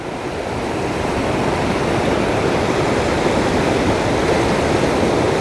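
Pacific surf washing over rocks: a steady rush of breaking waves that swells over the first second or so, then holds.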